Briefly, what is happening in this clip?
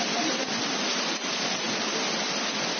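Heavy rain pouring onto a wet street and its puddles, a dense, steady hiss of splashing drops.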